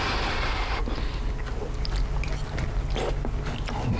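A person eating a spoonful of soft pasta soup, chewing with the mouth close to the microphone. A short noisy rush of breath or mouth sound comes in about the first second, then quieter chewing with a few small mouth clicks.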